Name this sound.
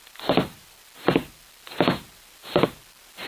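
knocking beat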